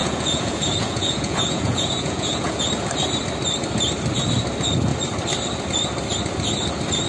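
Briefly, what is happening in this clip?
Concrete mixer truck running with its drum turning as it discharges concrete into pile moulds.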